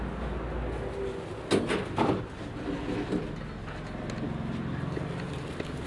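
Heavy-vehicle clutch plates being handled on metal shelving, with a few loud metallic clanks about one and a half seconds in and lighter knocks after, over a steady low hum.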